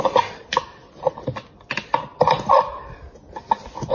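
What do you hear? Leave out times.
Flathead screwdriver prying and scraping at the rusted joint between a steam boiler condensate pump's motor and its pump housing: irregular metal clicks, knocks and scrapes as the corroded seam is worked apart.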